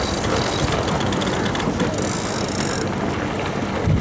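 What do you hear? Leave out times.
Steady wind noise on the microphone over open water.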